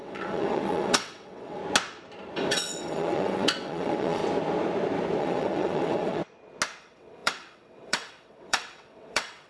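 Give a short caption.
Hand hammer striking a handled top tool set on red-hot steel over a steel swage block.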